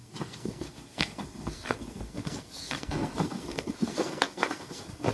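Close-up scuffling of a small pet moving about on soft bedding: irregular soft rustles and light clicks and taps, the firmest ones about a second in and again near the end.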